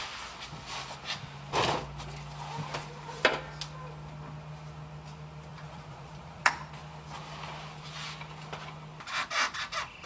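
Sharp clinks and scraping from hand tools as the transmission cooler hoses and their clamps are worked off a car radiator. Under it runs a steady low hum that starts about half a second in and stops near the end.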